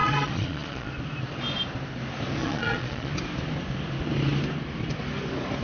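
Street traffic going by with a steady low engine rumble, and two short vehicle-horn beeps right at the start.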